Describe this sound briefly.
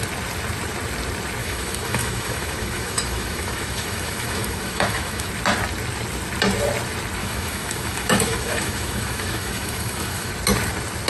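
Pork and vegetables sizzling steadily in a frying pan.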